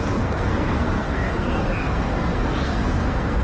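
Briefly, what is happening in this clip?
Outdoor ambience by a pond: a steady low background rumble.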